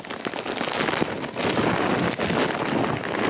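Loud crinkling and rustling of a thin clear plastic bag being pulled off a roller skate close to the microphone.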